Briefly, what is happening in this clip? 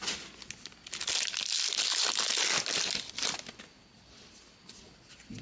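Wrapper of a 2022 Bowman Inception baseball card pack being torn open and crinkled by hand, in irregular bursts.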